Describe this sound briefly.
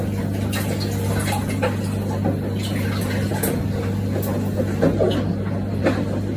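Kitchen tap running as cut leeks are rinsed under it, faint and steady, with a few small knocks. A steady low hum sits underneath.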